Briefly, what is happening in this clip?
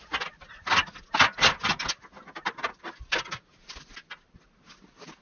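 Ratchet tie-down straps and their metal hooks being worked on a utility trailer: irregular clicks, clinks and rattles.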